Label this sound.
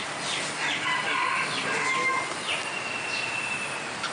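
rooster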